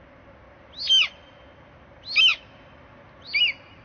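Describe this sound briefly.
Eagle calling.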